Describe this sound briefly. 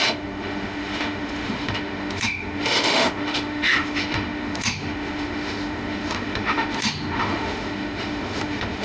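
Keihin four-carburettor bank from a Honda CBX750F having its throttle linkage worked by hand.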